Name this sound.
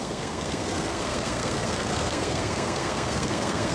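rain sound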